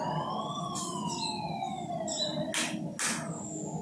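Two sharp clicks of a wall light switch being flicked, about a second apart, near the end. Before them comes a faint single whine that rises for about a second and then falls slowly.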